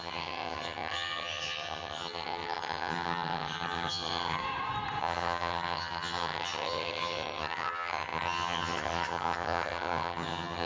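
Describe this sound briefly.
Basketball bouncing on a wooden sports-hall floor during play, with players' voices calling across the court, all echoing in the large hall.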